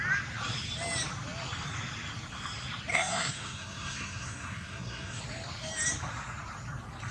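Four short chirping animal calls, each a brief arched note, the third the longest, over a steady outdoor background hum.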